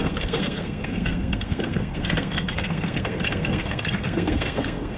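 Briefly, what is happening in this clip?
Mountain bike clattering over a rough dirt trail: many small rattles and knocks over a constant low rumble.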